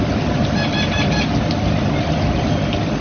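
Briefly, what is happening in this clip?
Heavy rain pouring down steadily.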